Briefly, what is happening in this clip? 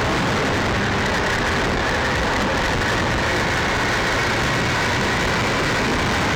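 Motorcycle on the move: a steady engine drone under loud wind rush on the microphone.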